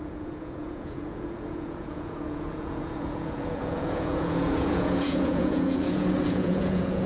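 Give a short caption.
PKP EP07 electric locomotive pulling a departing passenger train past, its motors humming in several low tones.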